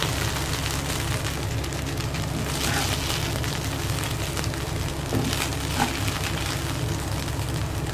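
Tamarind rice crackling and sizzling faintly in a still-hot nonstick kadai after the flame is turned off, while a metal spatula stirs and scoops it with a few light scrapes against the pan. The sound cuts out for an instant near the end.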